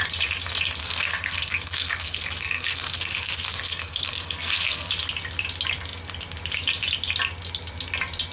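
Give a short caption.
Batter-coated onion rings deep-frying in hot oil in an iron pot: a steady crackling sizzle full of tiny pops, over a steady low hum.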